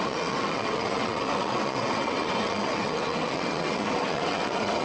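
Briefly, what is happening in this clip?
Kirby Sentria upright vacuum cleaner running steadily while it is pushed back and forth over carpet.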